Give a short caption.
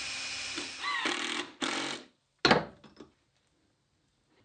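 A handheld power drill/driver runs in short bursts, driving fasteners, with its pitch sliding as the trigger is eased.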